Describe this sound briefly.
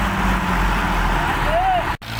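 Two Massey Ferguson tractors, a 135 and a 240, straining against each other on a tow chain in a tug-of-war, their diesel engines working hard under heavy load in a steady drone.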